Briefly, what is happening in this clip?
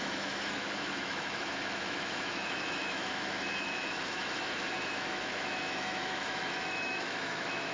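A compact tractor's diesel engine running steadily while its front-loader grapple breaks out a concrete block wall.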